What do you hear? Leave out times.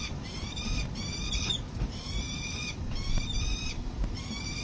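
Peregrine falcons at the nest calling.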